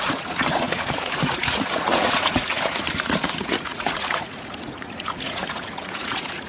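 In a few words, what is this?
water splashing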